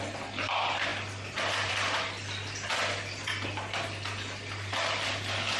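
Cardboard gift box being handled and opened: a handful of short sharp rustles and taps as the ribbon is pulled off and the lid lifted, over a steady low hum.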